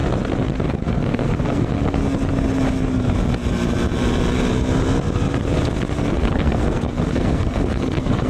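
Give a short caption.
KTM motorcycle engine running steadily at around 100 km/h, heard under heavy wind rush on the microphone.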